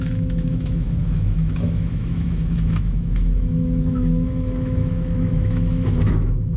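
Excavator's diesel engine running as it works an MDE Scorpion S1600 hydraulic grab, with a whine that comes and goes and scattered knocks and clatters.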